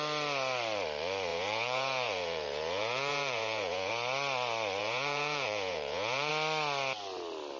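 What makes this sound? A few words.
engine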